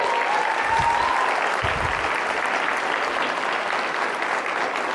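Audience applauding, with a voice calling out a cheer over the clapping in the first second or so.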